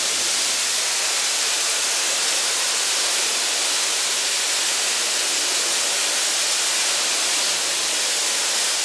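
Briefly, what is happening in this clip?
Media blaster nozzle hissing steadily as its abrasive stream strips paint off the steel sheet metal of a 1965 Chevy C-10 down to bare metal.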